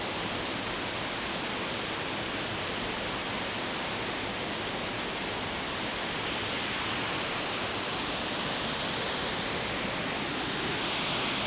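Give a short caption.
Waterfall pouring.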